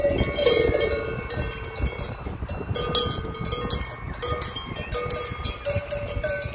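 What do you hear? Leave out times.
Metal cowbells on cows' collars clanking and ringing irregularly as the cows move.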